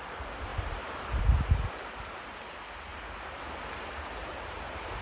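Outdoor rural ambience: a steady faint hiss, with a brief low rumble of wind on the microphone about a second in. A few faint high bird chirps are scattered through it.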